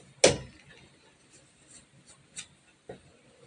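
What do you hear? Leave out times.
A few light clicks and knocks from small objects being handled.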